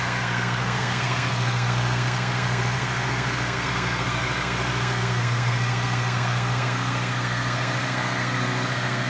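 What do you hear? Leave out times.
Audi 80 B3's 1.8-litre PM four-cylinder petrol engine running just after starting.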